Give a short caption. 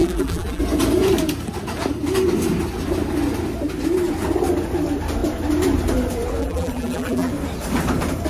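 Domestic pigeons cooing continually, their low wavering calls overlapping, with scattered short clicks and knocks.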